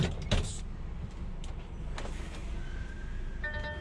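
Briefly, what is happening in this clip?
DAF XF 480 diesel engine idling, heard from inside the cab.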